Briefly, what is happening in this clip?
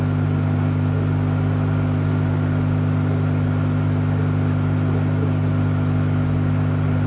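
Steady electrical hum made of several fixed low tones over a faint hiss, typical of aquarium equipment such as a running pump.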